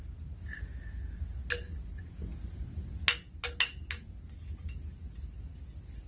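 Handling noise from glassware and a small flashlight: a sharp click about two seconds in, then four quick clicks within about a second, over a steady low hum.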